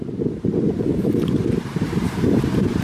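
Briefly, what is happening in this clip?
Wind buffeting the camera's microphone: an uneven, gusting low rumble.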